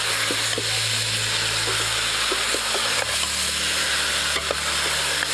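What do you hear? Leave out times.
Chicken feet sizzling in a stainless steel pot as they are stirred with a metal ladle, with scattered clicks and scrapes of the ladle against the pot.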